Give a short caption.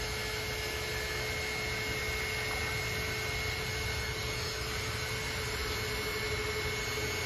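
Steady motor hum with a thin higher whine above it, holding at one level with no change.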